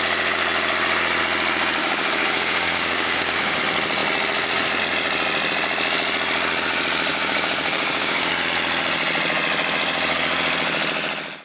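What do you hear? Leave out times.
John Deere 8100 tractor's six-cylinder diesel engine working steadily while pushing grass silage with a front silage fork.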